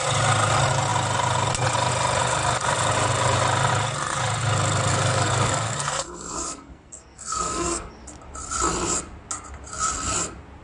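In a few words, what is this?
scroll saw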